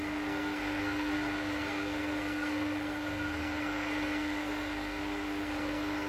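Steady electric-motor hum from a planetary mixer, its agitator blades running while the lift raises the motor-head lid off the stainless-steel tank.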